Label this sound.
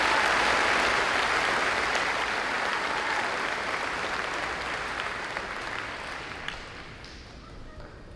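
applause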